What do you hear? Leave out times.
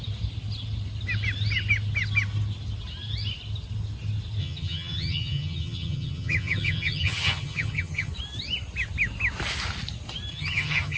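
Ducklings peeping in quick runs of short, high notes, over and over.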